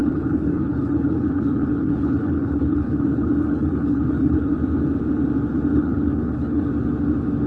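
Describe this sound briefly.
Steady engine rumble and hum inside the cabin of an Airbus A320 airliner, unchanging throughout.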